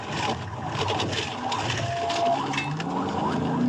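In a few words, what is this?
police siren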